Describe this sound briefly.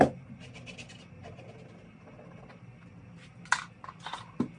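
Hand work on plastic car interior trim on a bench.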